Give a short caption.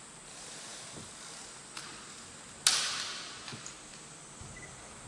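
Bamboo shinai striking in a kendo bout: a handful of sharp cracks with short ringing tails.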